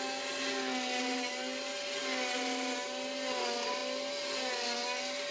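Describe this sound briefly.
Bravo Prodegy 3030 CNC router cutting a curved profile in wood.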